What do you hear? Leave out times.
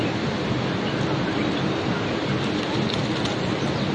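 Steady, even outdoor hiss of background noise.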